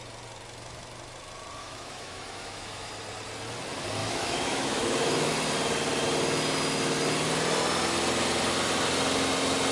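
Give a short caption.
Subaru Legacy 2.0GT's turbocharged EJ20 flat-four, heard at the open engine bay, idling.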